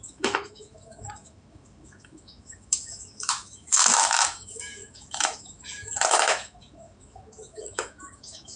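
Dried clay pot pieces being bitten and crunched between the teeth: a few short, sharp crunches, the loudest a little over three seconds in and another about six seconds in, with small clicks between.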